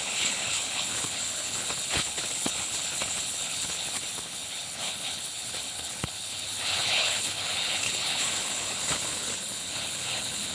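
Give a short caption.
Oxy-acetylene gas-welding torch flame hissing steadily while brass filler rod is melted onto a steel shaft.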